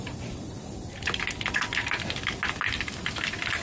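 Bread slices deep-frying in hot oil, crackling and spitting in quick, irregular pops that start about a second in after a quiet opening.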